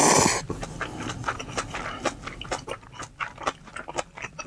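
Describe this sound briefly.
Close-up eating sounds of ramen with chonggak (young radish) kimchi: steady crunching and chewing clicks.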